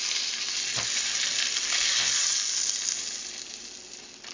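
Brown butter and olive oil sizzling and bubbling in a stainless steel frying pan on a gas burner, with a single sharp click about a second in. The sizzle dies down toward the end.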